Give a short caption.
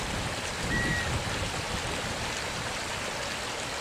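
The Mühlenau stream rushing over stones at its mouth into the Kiel Canal: a steady, even rush of water.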